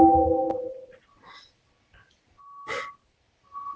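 A single chime: several steady tones sounding together, loud at the start and fading away over about a second. It is followed by faint clicks and a short, higher beep near the end.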